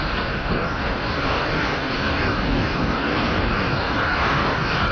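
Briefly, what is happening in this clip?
Wind noise buffeting the microphone of a camera mounted on a moving bicycle, mixed with tyre noise on asphalt, a steady rushing that grows slowly louder.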